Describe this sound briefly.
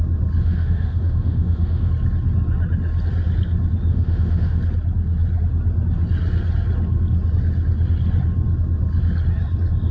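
Steady low rumble of wind buffeting a phone microphone at the water's edge.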